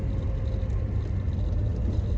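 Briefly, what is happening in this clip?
Tofaş Şahin with a side-exit exhaust being driven, heard from inside the cabin.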